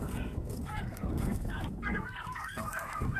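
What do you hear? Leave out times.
A pack of young American beagles baying, many overlapping voices at once, the sound of hounds giving tongue as they work a scent.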